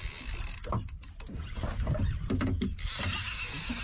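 Fishing reel working under the load of a big hooked fish: the reel's gears and drag whirring and clicking. Through the middle the steady high whir gives way to a run of sharp clicks and knocks.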